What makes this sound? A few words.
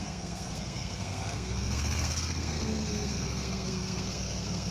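armoured car engine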